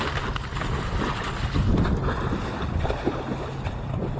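Wind buffeting the microphone outdoors: a steady low rumble with a rustling hiss over it.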